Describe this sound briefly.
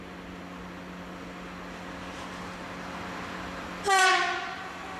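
Long train of open freight wagons rolling past.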